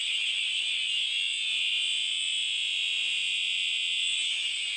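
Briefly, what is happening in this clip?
Fire alarm horns, among them a Siemens MT horn strobe, sounding one loud, steady continuous horn tone, set off by a manual pull station.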